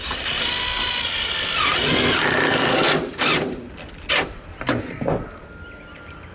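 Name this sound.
power drill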